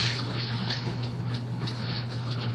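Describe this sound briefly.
A steady low hum with scattered faint clicks.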